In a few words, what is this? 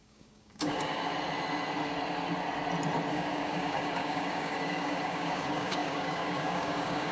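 drill press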